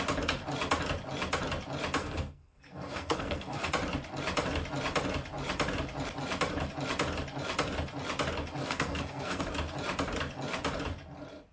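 Sfeomi hand-cranked cobbler's sewing machine stitching leather: a fast run of mechanical clicking as the handwheel is turned, with a brief pause about two and a half seconds in. The clicking stops shortly before the end.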